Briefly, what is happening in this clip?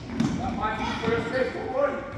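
Children shouting to each other in a reverberant gym, with a soccer ball being kicked and bouncing on the hardwood floor. Short high squeaks of sneakers on the wood are heard throughout.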